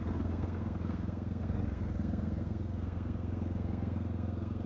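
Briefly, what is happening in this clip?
Yamaha Warrior 350 quad's single-cylinder four-stroke engine running hard through its aftermarket exhaust, heard from on board, its pitch climbing and dropping with the throttle several times.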